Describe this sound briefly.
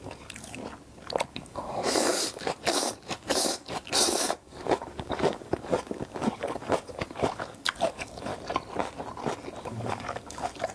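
Close-miked eating sounds: chewing flower buns and japchae, with many wet mouth clicks and smacks.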